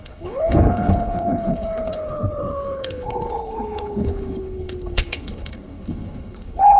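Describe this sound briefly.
Night-time animal sounds.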